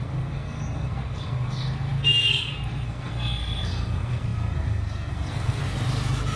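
Street traffic: a steady low engine rumble, with a short vehicle horn honk about two and a half seconds in.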